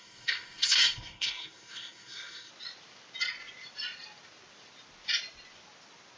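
Coils of a metal flow ring (a one-piece spring toy) clinking and jingling against each other as its loops are pulled open by hand. The loudest clink, with a dull knock, comes about a second in; lighter clinks follow, and one more comes near the end.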